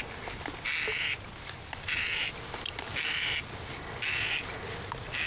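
Hand-pumped backpacking water filter being worked, drawing water through its intake hose: a wet hiss with each pump stroke, about one stroke a second, with small clicks between strokes.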